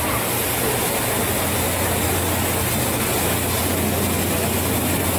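JNR Class C57 steam locomotive C57 180 rolling slowly into the platform, a steady hiss of steam over a low hum that strengthens about two seconds in.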